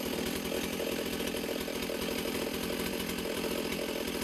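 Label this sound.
chainsaw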